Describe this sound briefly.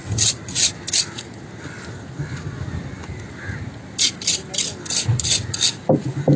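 Hands rubbing and fiddling with a metal jig lure and fishing line.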